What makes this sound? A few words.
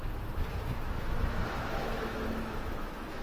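street ambience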